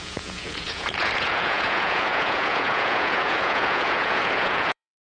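Lecture audience applauding. The applause swells up about a second in, holds steady, and cuts off suddenly near the end.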